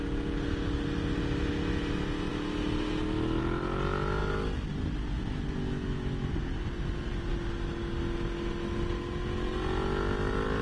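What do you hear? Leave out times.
Yamaha MT-10's crossplane inline-four through an Akrapovic exhaust, running at steady revs while riding with small throttle changes.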